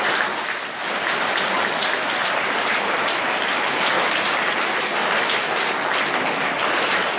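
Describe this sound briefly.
A large audience of schoolboys applauding steadily, many hands clapping at once, at the close of a speech.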